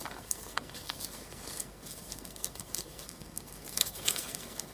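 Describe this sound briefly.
Soft paper handling: a lace paper doily and old book pages being slid, lifted and pressed flat, heard as short, irregular rustles and crinkles with quiet gaps between them.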